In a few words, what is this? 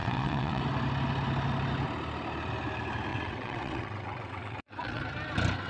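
tractor engine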